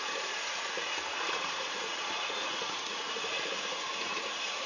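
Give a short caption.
Electric hand mixer running steadily, its beaters churning a crumbly cheesecake base mix with melted butter in a mixing bowl.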